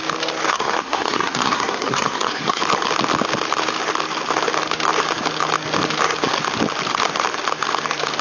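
Continuous rustling and crackling handling noise from a handheld camera carried by someone moving on foot up a paved slope, full of small irregular clicks, with a faint steady low hum underneath.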